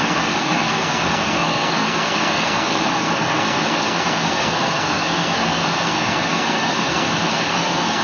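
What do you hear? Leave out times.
A JD MacDonald Autobeam hand dryer blowing air with a hand held under its nozzle.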